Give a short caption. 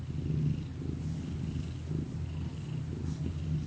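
Domestic cat purring softly and steadily while being stroked: an even, low rumble.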